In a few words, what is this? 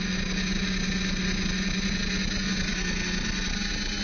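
drone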